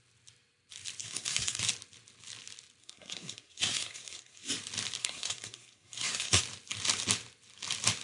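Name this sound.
packing material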